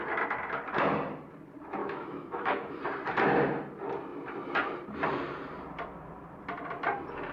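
Screwdriver scraping and clicking inside a drilled euro door lock cylinder as it is twisted to turn the lock's cam and release the lock. An irregular run of metal clicks and scrapes, the sharpest about a second and a half and three seconds in.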